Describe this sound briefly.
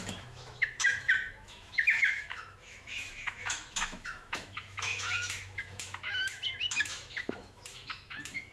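Cucak kombo, a spiderhunter, singing: bursts of rapid sharp chirps and trills, with loud repeated phrases over and over.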